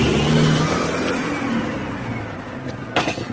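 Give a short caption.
An SUV drives past close by and away over a level crossing, its engine rising in pitch as it pulls away.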